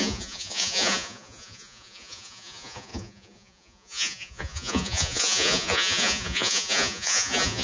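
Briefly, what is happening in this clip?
Glossy slime mixed with clay being kneaded, squeezed and pulled apart by hand: sticky crackling, popping and squelching.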